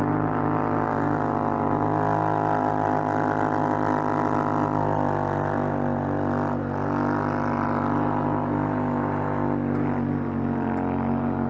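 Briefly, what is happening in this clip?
ATV engine running under steady throttle while riding through snow.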